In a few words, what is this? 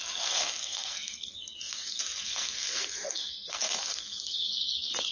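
leaf litter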